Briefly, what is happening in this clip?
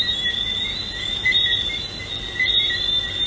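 Chorus of small Caribbean frogs: many high-pitched chirps overlapping without pause, in two pitch levels, over a low steady rumble.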